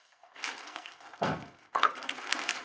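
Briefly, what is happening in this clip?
Plastic grocery bags rustling and crinkling as they are carried and handled.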